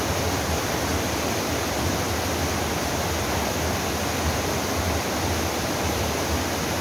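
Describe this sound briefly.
Mountain waterfall pouring into a rock pool, with the stream rushing over boulders below it: a steady, unbroken rush of water.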